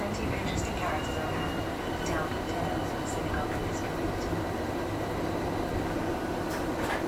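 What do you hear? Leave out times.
Interior running sound of a Heathrow Express Class 332 electric train in the tunnel between Heathrow Central and Terminal 5: a steady rumble of wheels on rail with motor hum.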